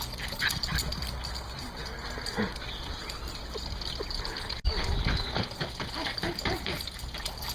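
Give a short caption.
Silky terrier tearing about on a lawn: irregular scuffs and light clicks over a steady outdoor hiss.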